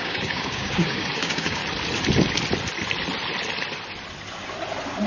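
Water splashing and sloshing, with a few sharper splashes about two seconds in, then quieter for the last second or so.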